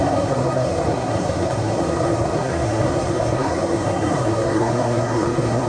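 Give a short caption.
Denford Novamill CNC milling machine running steadily, its spindle driving a fine engraving cutter through a brass name plate to mill raised lettering. A constant hum with a steady tone that barely changes throughout.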